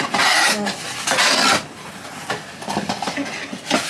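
Cardboard scraping and rubbing as pieces of a shipping box are pulled apart and out by hand: two loud scrapes about a second apart, then lighter rustling and taps.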